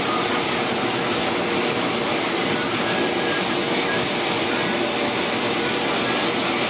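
Combine harvester running at work while its unloading auger pours shelled corn into a truck, heard from inside the cab: a dense, steady machine noise with a faint held hum through it.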